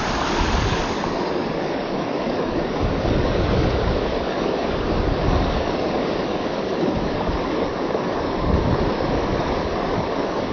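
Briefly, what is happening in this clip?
Fast river water rushing and splashing over rocks in a riffle, a steady noise, with gusts of wind buffeting the microphone.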